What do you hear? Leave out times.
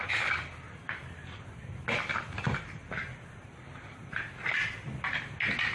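Large plastic toy building blocks clicking and knocking as they are handled and pressed together, scattered light clacks with a little rustling in between.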